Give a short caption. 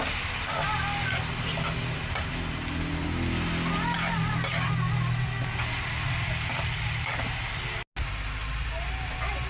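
Green beans and corned beef sizzling in an oiled pan while a metal spoon stirs them, scraping and clinking against the pan at irregular moments.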